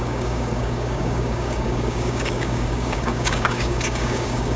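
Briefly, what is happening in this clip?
Tarot cards being handled as the deck is cut.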